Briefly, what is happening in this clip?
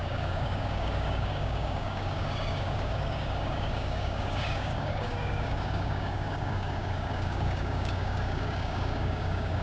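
Heavy diesel engines running steadily as a low drone: a hydraulic log loader working logs onto a parked Kenworth log truck. A few faint light knocks come through.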